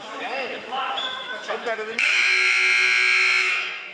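Gym scoreboard buzzer sounding one loud, steady blast of about a second and a half, starting about two seconds in, after a few voices in the hall.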